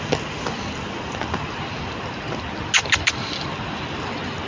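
Steady, faint outdoor background hiss, broken about three seconds in by three quick, sharp crackles in a row.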